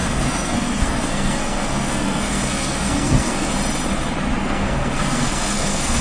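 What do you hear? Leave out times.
A steady machine-like hum with hiss, holding several fixed tones without a break.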